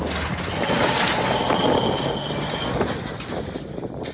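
Old pickup truck's engine revving hard under load as it climbs out of a dirt ditch, the tyres spinning and spraying dirt and gravel. The noise eases off near the end.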